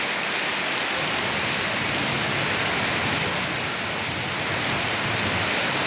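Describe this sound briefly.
Heavy rain pouring steadily through tree foliage in strong wind, a loud, even hiss.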